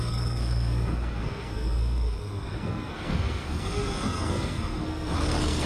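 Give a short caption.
Boat engine running, with the rush of wind and water.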